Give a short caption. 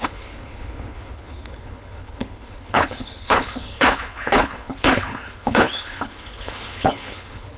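A small hatchet driven into a lime-wood log by striking the back of its head with a round lime-wood log used as a club.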